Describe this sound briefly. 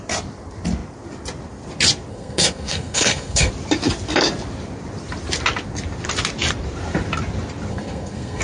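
Scattered light clicks and taps of footsteps and hand tools being handled.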